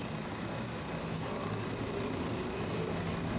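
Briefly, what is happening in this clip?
Crickets trilling steadily: one high, rapidly pulsing note that runs on without pause.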